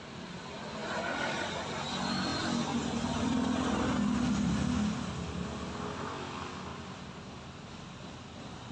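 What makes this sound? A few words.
motor vehicle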